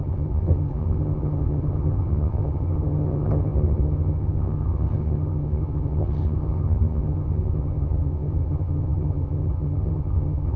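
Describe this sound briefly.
Road and engine noise inside a moving car's cabin.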